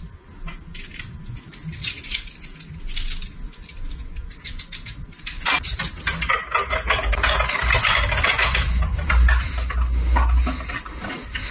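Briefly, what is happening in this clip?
Small metal parts of a bandsaw's rip fence clinking, tapping and scraping as a bracket and clamp are fitted by hand and the aluminium fence is worked against the steel table. The clicks come irregularly.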